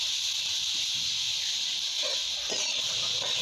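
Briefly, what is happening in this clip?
Chopped green chillies hissing and sizzling as they roast in a dry kadhai, with a spatula scraping and stirring them against the pan in short, repeated strokes.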